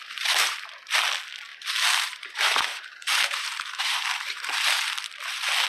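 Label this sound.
footsteps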